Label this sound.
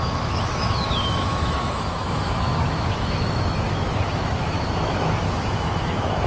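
model airplane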